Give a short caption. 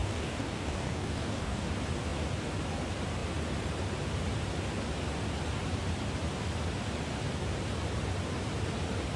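Waterfall and fast-flowing river water rushing: a loud, steady, even rush with no breaks.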